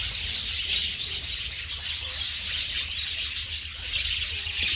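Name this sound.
birds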